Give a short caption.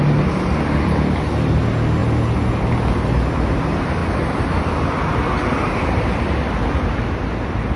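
City street traffic.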